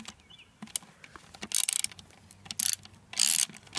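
Socket ratchet wrench clicking in short bursts, one per back-stroke, as it is worked back and forth undoing the bolts of a lawn mower transaxle case.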